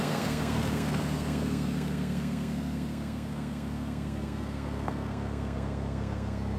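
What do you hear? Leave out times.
Vehicle engine droning steadily with road noise while driving.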